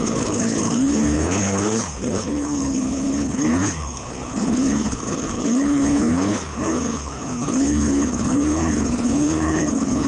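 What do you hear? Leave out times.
Dirt bike engine revving up and down repeatedly as it is ridden.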